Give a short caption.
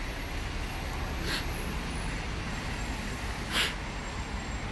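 City street traffic: a steady low rumble of passing cars and buses.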